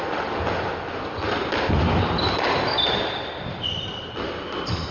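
Squash rally: the ball knocked by rackets and off the court walls, with several sharp knocks about two seconds in, and short high shoe squeaks on the wooden floor in the second half.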